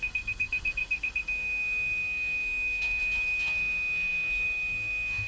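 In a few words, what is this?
laser receiver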